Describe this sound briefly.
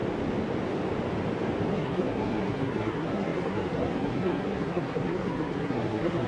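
Ocean surf breaking along a beach, heard as a continuous, steady rushing roar.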